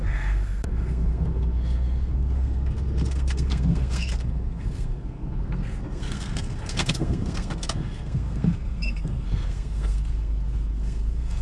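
Lada Niva Travel's 1.7-litre four-cylinder petrol engine running steadily as the car drives slowly off-road over rough forest ground, with scattered knocks and rattles.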